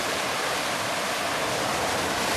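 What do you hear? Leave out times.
Rough sea surf washing and breaking against a stone breakwater in a steady rush, with wind buffeting the microphone.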